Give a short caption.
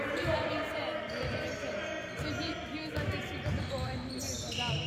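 A basketball bouncing repeatedly on a sports-hall floor as players dribble and pass during a game, echoing in the large hall. Players' voices call out over it.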